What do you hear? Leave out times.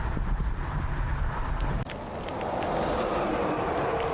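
Wind blowing over the microphone of a cyclist's action camera while riding, a heavy low rumble.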